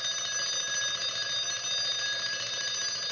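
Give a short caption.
Vintage Junghans wind-up alarm clock ticking faintly.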